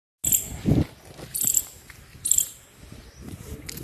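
Insect chirping in short high bursts, about one a second, with low thumps underneath, the loudest about a second in.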